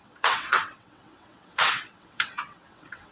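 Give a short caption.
Kitchen knife chopping chicken balls into small pieces, the blade knocking on the cutting board in about ten sharp, unevenly spaced strokes.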